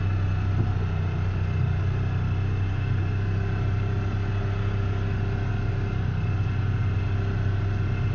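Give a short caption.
Polaris Ranger UTV engine running at a steady, even speed while driving, a low drone that holds the same pitch throughout.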